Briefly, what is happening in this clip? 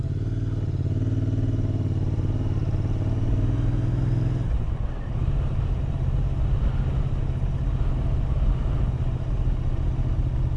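Royal Enfield Interceptor 650 parallel-twin engine running on the move.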